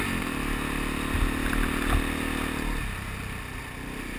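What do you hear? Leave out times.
Suzuki DR-Z dual-sport motorcycle's single-cylinder four-stroke engine under way.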